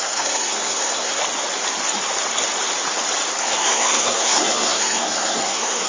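Shallow river rushing steadily over rocks, with a dog wading and splashing through the water.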